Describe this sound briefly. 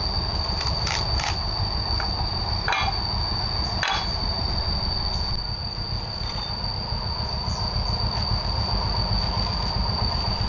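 A steady high-pitched insect drone over a low rumble, with scattered sharp clicks and knocks.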